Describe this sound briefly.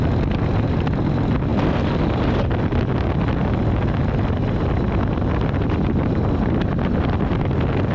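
Harley-Davidson motorcycle's V-twin engine running steadily at cruising speed on the road, mixed with wind rushing over the microphone.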